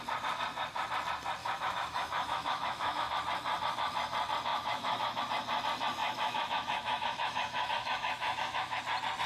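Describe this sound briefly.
Model D&RGW L-131 steam locomotive running on a model railway layout, with a fast, even chuffing rhythm.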